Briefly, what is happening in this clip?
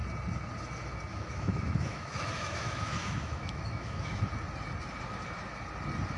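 Diesel engine of a container tractor-trailer running as the rig manoeuvres slowly across the yard.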